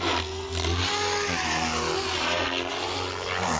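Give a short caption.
OMP M4 electric RC helicopter in flight: rotor blades whooshing over the whine of the motor and gears, rising and falling in pitch as it manoeuvres.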